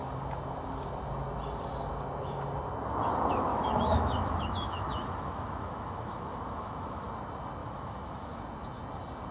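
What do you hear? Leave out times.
Road traffic crossing the road bridge overhead.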